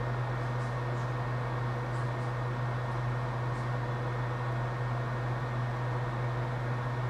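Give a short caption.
Steady machine hum with an even fan-like rushing noise, unchanging throughout, with a few faint light ticks.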